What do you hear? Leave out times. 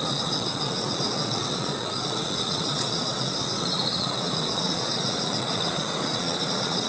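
Insects such as crickets chirping steadily in several high-pitched, pulsing layers.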